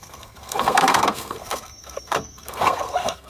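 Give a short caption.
Axial AX10 Deadbolt RC rock crawler picking its way over rocks through dry fallen leaves: irregular crackling and rustling of leaves under the tyres, with the small electric motor and gears whining in short, uneven bursts as the throttle comes and goes.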